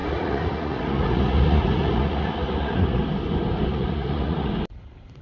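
Empty hooded steel-coil freight wagons (Shimmns type) rolling away over the rails in a steady rumble. It cuts off abruptly about four and a half seconds in, leaving faint open-air background.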